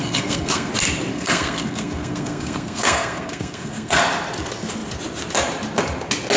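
Julienne peeler cutting thin strips off a raw carrot on a wooden cutting board: crisp scraping strokes at irregular intervals, about one a second, with a quick run of several strokes near the end.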